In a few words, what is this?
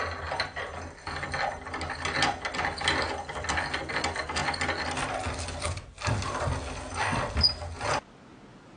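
grain mill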